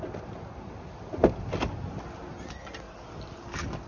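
The rear liftgate of a 2010 Toyota Prius is unlatched and lifted open. Two sharp latch clicks come close together about one and a half seconds in, and another click comes near the end, over a steady low background hiss.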